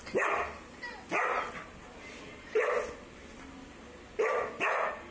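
German Shepherd puppy barking in play at its toy: six short barks about a second apart, the last two in quick succession.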